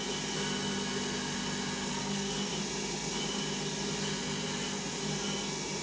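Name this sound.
lathe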